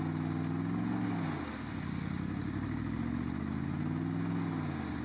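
Mercedes-Benz G-Class engine revving hard under load while the truck is stuck in deep mud, held high for a couple of seconds, easing off about one and a half seconds in, then climbing again and dropping near the end.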